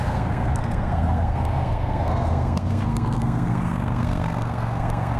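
Road traffic with a steady low engine rumble, and a single light click about three seconds in.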